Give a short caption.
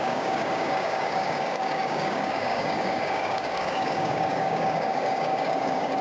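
Lionel O-gauge model train running along its track, heard from a camera car riding on the train: a steady mechanical rattle of wheels and gearing with a constant hum running through it.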